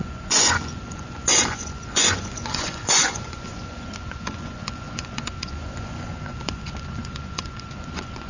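Four short hisses of an aerosol can of nonstick cooking spray being sprayed onto a glue trap to loosen the glue, the bursts about a second apart, followed by faint scattered ticks.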